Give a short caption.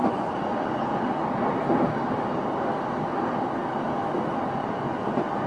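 Interior running noise of a JR East E233-1000 series electric train, recorded in the motor car MoHa E233-1023, running steadily at speed between stations: an even rumble of wheels on rail with a faint high motor whine at times.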